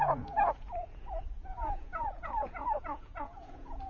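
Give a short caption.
A flock of domestic turkeys gobbling, the toms' rapid rattling calls overlapping again and again.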